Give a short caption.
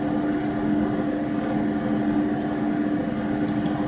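Steady hum of a computer's cooling fan: two low steady tones over an even hiss, with a few faint clicks.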